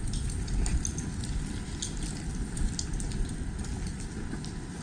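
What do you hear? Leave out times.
Footsteps on a forest hiking trail: scattered light crunches and crackles over a steady low rumble on the microphone.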